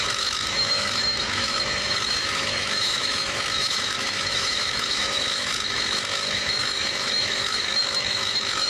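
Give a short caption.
Rotary tool with a small burr running steadily at high speed, grinding the inside of the port of an aluminium motorcycle cylinder head during porting.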